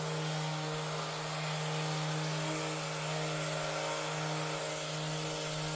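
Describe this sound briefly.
Corded handheld Rapid Release therapy device, an electric massager, buzzing steadily as it is pressed on the neck and shoulder muscles.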